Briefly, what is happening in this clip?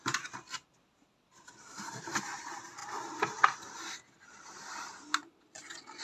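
Cardboard window box and plastic packaging of a die-cast model bus being handled and opened: irregular scraping and rustling.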